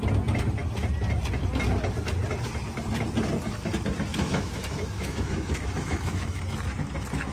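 An engine idling with a steady low rumble that eases a little after the midpoint, under a crowd's chatter.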